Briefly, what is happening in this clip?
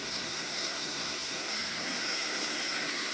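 A 7.5 hp Hammond buffing and polishing lathe running steadily at speed. Its motor gives a constant hum and whine with no load on the wheels.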